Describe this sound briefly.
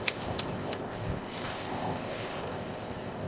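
Small metal chainmail rings clinking and jingling against each other as they are handled and closed with needle-nose pliers, with a few sharp metallic clicks.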